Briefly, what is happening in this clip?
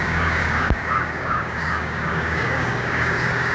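A flock of crows cawing in short repeated calls, in two spells, over a steady low hum.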